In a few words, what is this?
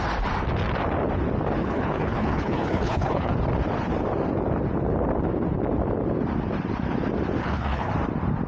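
wind and traffic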